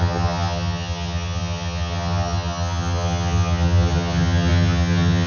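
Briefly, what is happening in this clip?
Twin-jet airliner's engines spooling up for takeoff.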